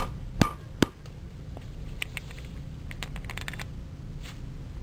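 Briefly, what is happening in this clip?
Sharp metal knocks and clicks as the O.S. FS-52 four-stroke model engine's aluminium crankcase is pushed down onto a wooden block to drive the crankshaft out.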